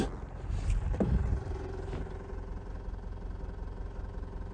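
Car engine idling: a steady low rumble with a steady hum over it. A single click about a second in.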